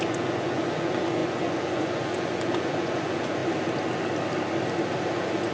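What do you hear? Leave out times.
A fan's steady whirring hum, unchanging.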